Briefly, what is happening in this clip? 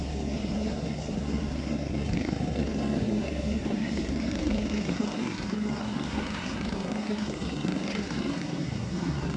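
Air ambulance helicopter running on the ground with its main rotor turning and engines whining at a steady pitch.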